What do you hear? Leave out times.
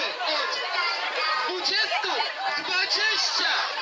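Crowd chatter: many voices talking over one another at once, a steady dense babble.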